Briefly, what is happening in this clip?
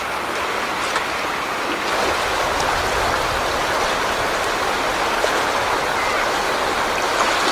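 Shallow river rapids rushing over stones, a steady even water noise, with a few faint clicks scattered through it.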